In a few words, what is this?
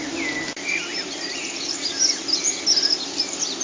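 bumblebee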